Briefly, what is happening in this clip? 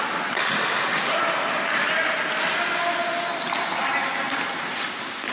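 Ice hockey practice in an indoor rink: skates scraping and carving on the ice, with sharp cracks of sticks striking pucks and pucks thudding off the boards and nets at irregular moments. Players' voices call out here and there.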